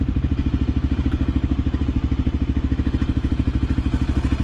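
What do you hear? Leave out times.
Voge 300 Rally's single-cylinder engine idling steadily, with a fast, even pulse.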